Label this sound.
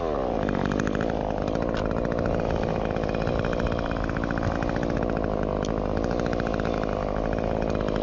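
chainsaw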